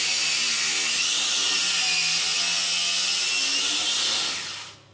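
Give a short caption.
Corded electric hand planer running and cutting wood.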